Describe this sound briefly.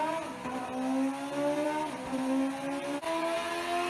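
Benda LFC700 motorcycle engine at full throttle on a chassis dyno through a valved aftermarket exhaust.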